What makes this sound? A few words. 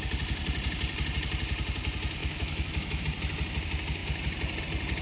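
engine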